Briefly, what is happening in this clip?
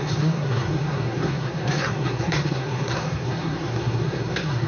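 Close-miked mukbang eating: wet mouth smacks and chewing clicks from two people eating noodles and fried chicken, irregular and scattered, over a steady low hum.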